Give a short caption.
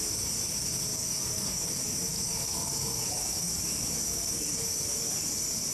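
Steady, high-pitched chirring of insects, unchanging throughout, with faint low rustling beneath.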